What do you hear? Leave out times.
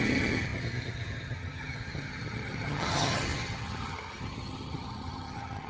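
Motor vehicles passing close by on a road, engines running.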